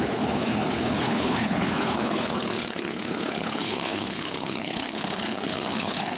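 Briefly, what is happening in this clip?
Pack of mini stock pickup race trucks running together around an oval track, their engines a loud continuous drone.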